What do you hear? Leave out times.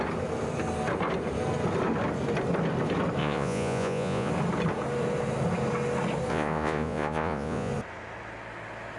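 Volvo crawler excavator's diesel engine running steadily under load.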